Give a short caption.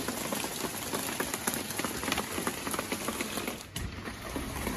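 Heavy typhoon rain pouring down, a dense patter of drops striking surfaces.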